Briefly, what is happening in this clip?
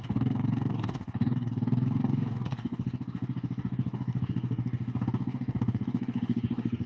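Yamaha ATV engine running hard under load through deep mud, revving up and falling back several times as the throttle is worked and the wheels dig and spin.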